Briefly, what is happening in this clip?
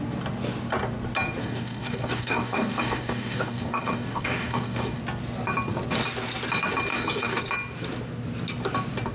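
Metal clinks, taps and scrapes as a brake caliper bracket is handled and fitted back onto the front hub.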